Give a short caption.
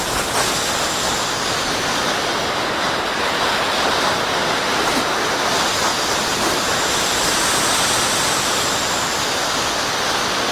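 Airflow rushing over the microphone of a camera mounted on a model glider's wing in flight: a loud, steady rush with a high hiss that swells and fades several times as the glider banks and circles.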